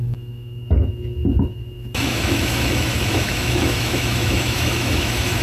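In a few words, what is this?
kitchen tap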